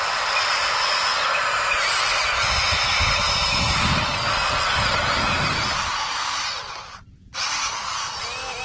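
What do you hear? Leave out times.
Huina RC excavator's small electric motors whining steadily, drill-like, as the arm and bucket are worked, with low rumbles at times.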